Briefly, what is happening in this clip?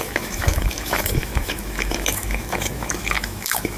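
Close-up eating sounds: biting into and chewing a boiled Georgian khinkali dumpling, with many short wet mouth clicks and smacks.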